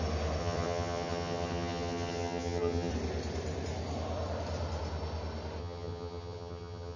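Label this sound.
train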